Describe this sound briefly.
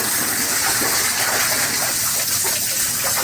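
Water pouring steadily from a wall-mounted waterfall spout into a small swimming pool, with splashing from people swimming in it.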